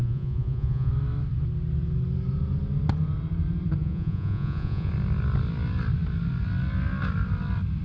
Glenshire, York, UK - Motorcycle Wheelie World Championship 2018...
Motorcycle Wheelie World Championship 2018 ... Elvington ... Standing Start 1 Mile ... open lavalier mics clipped to sandwich box ... positioned just back of the timing line finish ... blustery conditions ... all sorts of background noise ...